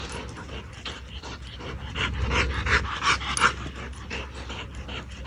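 Young dog panting hard and fast, short even breaths several times a second, out of breath from chasing a flirt-pole lure.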